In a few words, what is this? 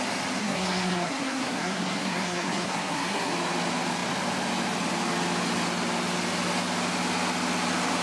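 car engine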